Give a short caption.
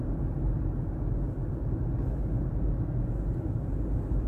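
Steady low road and engine rumble inside a moving car's cabin.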